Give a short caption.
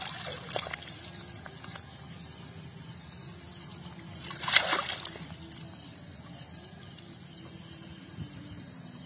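Muddy pond water sloshing and trickling around a person wading in it.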